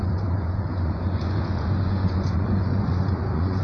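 Steady low rumble of road traffic outdoors, with no single passing vehicle standing out.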